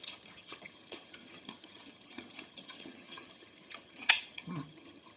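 A person chewing a mouthful of homemade pizza: faint, soft mouth and crust sounds with scattered small clicks. A sharper click comes about four seconds in, followed by a short, low, falling hum.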